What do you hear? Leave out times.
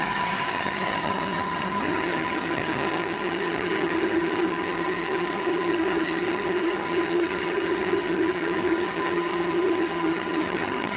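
Vorwerk Thermomix TM6 running at speed 5 to mix a thick puréed vegetable paste. A steady motor drone with a thin high whine, starting up a moment in.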